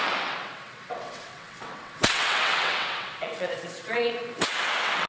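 Bullwhip cracked three times, about two and a half seconds apart. Each crack is the tip breaking the sound barrier, a sharp report followed by a rushing noise that fades. The sound cuts off suddenly near the end.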